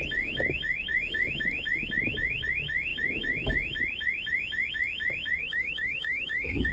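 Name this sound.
car alarm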